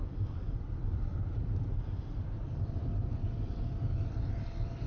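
Dewoitine D.26 RC scale model airplane's engine and propeller running in flight, heard as a steady low drone. A faint steady higher tone joins about three seconds in.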